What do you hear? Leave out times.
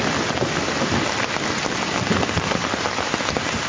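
Steady heavy rain.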